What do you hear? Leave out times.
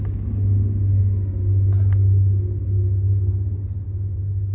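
Domestic cat purring steadily while being stroked.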